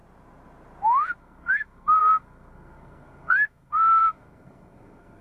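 A person whistling five short notes from about half a second in: quick upward slides alternating with brief level notes, the first slide the longest and the last level note the longest held.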